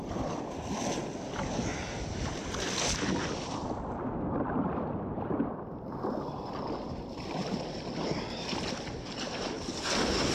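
Surf washing and wind rumbling on the microphone as a fishing ski is paddled out through breaking waves. Spells of hissing white water come and go, the loudest near the end.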